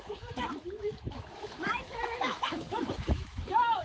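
Water splashing in a swimming pool, with children's and adults' voices calling out over it.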